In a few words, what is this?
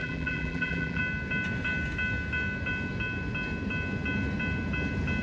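freight train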